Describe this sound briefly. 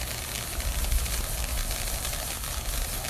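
Ground fountain firework spraying sparks with a steady hiss and fine crackle, over a low rumble.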